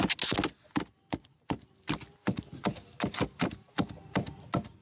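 Wooden pole pounding garlic cloves, eggshells and food scraps into a mash in a plastic bucket: a quick, slightly uneven run of thuds, about three or four a second.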